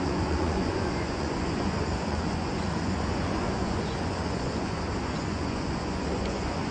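Steady distant rumble of a Canadair water bomber's engines as it skims the sea scooping water, mixed with wind noise on the microphone.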